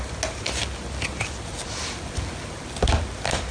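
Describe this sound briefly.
A deck of tarot cards shuffled by hand: short runs of card rustling and clicks, separated by quiet gaps.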